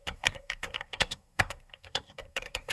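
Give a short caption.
Typing on a computer keyboard.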